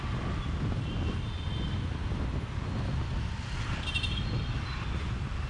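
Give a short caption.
Motorcycle riding slowly through busy town traffic: a steady heavy rumble of engine and wind, with motorbikes, tuk-tuks and trucks passing close.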